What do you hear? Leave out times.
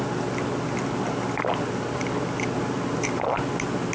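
A person drinking from a glass mug in long swallows.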